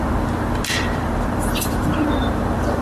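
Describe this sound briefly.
A few sharp, light clicks and taps from handling the wiring and circuit board of an opened clock radio, over a low steady hum.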